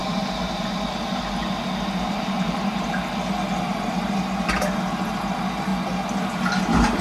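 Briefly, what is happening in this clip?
Household toilet cistern refilling after a flush: a steady hiss of water running through the fill valve with a low hum and faint whine.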